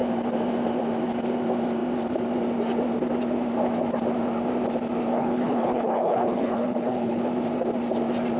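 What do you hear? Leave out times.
Limited express train running, heard from inside the passenger car.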